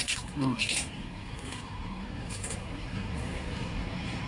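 Crisp kerupuk cracker bitten and chewed close to the microphone: a sharp crunch at the start, another about a second in, then fainter crunches while chewing.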